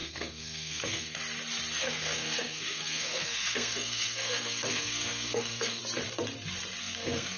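Instant noodles, shrimp and Chinese kale being stir-fried in a wok: a spatula scraping and tossing against the pan, over a steady sizzle.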